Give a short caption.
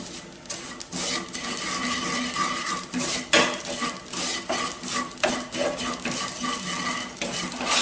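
Spatula stirring and scraping poppy seeds roasting in ghee across a non-stick frying pan: a quick, irregular run of scrapes and light taps against the pan.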